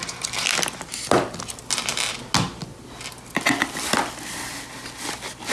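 Cardboard subscription box and its foam packing being handled: scattered sharp clicks and rustling as a plastic cosmetics tube is worked out of the foam.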